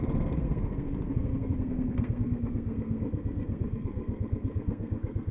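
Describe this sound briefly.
Motorcycle engine running at low speed with an even, pulsing beat while the bike rides a rough, rocky road.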